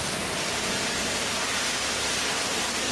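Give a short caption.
Pressure-washer wand spraying a high-pressure water rinse onto a truck trailer's rear doors.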